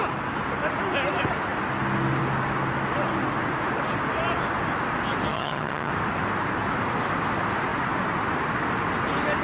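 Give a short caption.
Outdoor ambience of an amateur soccer match: a steady background roar with scattered distant shouts from players.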